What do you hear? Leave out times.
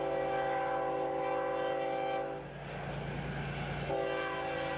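Union Pacific diesel locomotive's air horn sounding a series of long and short blasts over the low rumble of its engines as the intermodal train approaches.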